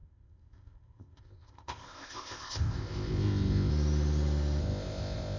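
The 4x4's engine is cranked by the starter motor about one and a half seconds in, catches after roughly a second, swells briefly and then settles into a steady idle. A few faint clicks come before the start.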